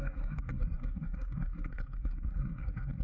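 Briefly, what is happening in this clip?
Wind rushing over the microphone of a camera riding a bike fast down a rough dirt trail, with continual rattling and small knocks from the bike and tyres over the bumpy ground.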